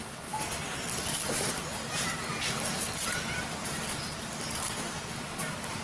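Hands snapping and tearing fresh spinach stems and roots and rustling the leaves: faint, irregular crisp snaps and crackles.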